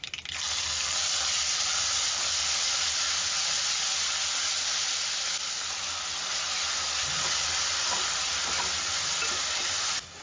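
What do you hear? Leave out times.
Food frying in oil in a stainless steel pan.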